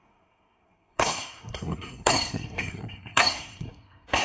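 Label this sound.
gunshot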